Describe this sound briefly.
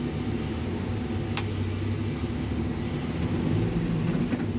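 Dodge Viper's V10 idling steadily on a chassis dyno.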